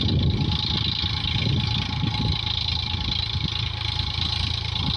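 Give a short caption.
Diesel farm tractor engine running steadily as it pulls a plough through a field.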